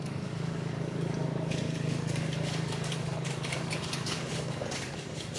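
Quick, crunching footsteps on dry dirt and gravel from about one and a half seconds in, stopping shortly before the end, over a steady low hum.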